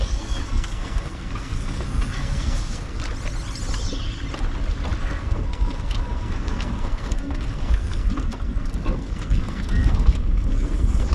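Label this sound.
wind and water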